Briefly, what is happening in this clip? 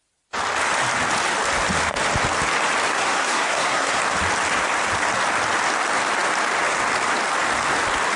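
A large audience applauding steadily, the clapping dense and even.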